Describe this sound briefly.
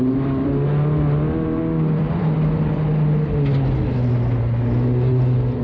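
Race car's engine heard from on board, pulling hard and easing off again and again, its pitch rising and falling as it accelerates and slows.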